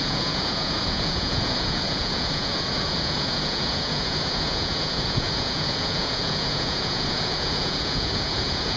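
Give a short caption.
Waterfall in a narrow rock canyon pouring into a pool: a steady rush of falling water.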